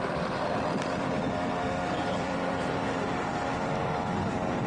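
Piston engine of a small vintage propeller biplane in flight, a steady drone.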